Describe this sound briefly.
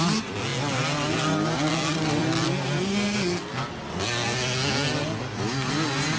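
Several motocross dirt bikes racing, their engines revving up and down and overlapping one another.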